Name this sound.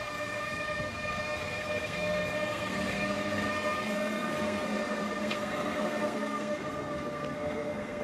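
train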